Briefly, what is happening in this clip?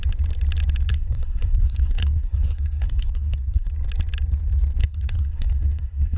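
Steady low rumble of wind and trail vibration on a mountain-biking camera's microphone while riding through snow, with on-and-off patches of higher-pitched noise from the bike rolling over the trail.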